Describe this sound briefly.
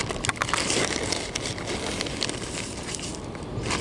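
Plastic zip-lock bag crinkling and rustling as it is handled and opened, an irregular run of sharp crackles.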